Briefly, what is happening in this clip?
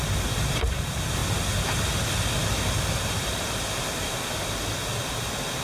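Wind buffeting the microphone.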